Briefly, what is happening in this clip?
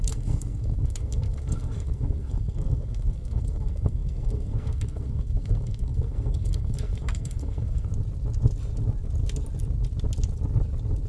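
Fire crackling: irregular sharp crackles and pops scattered over a steady low rumble.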